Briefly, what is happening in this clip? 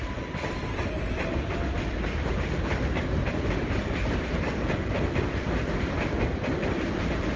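New York City Subway 7 train running past on the steel elevated structure overhead.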